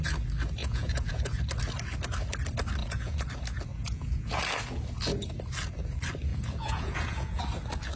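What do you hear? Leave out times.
Golden snub-nosed monkey chewing and tearing crisp lettuce leaves: a steady run of small crunches and crackles, with a few louder rustling bursts.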